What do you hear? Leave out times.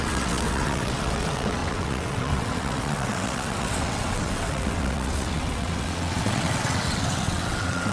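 Street traffic: a steady low rumble of vehicle engines.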